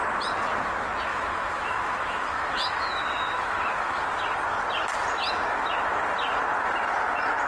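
Small songbirds chirping: short, high notes scattered throughout, including a quicker run of notes in the second half. Underneath is a steady rushing background noise that grows a little louder near the end, with one brief sharp click about five seconds in.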